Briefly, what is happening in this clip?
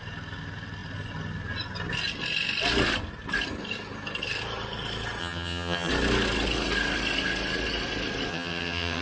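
Racing kart's engine idling.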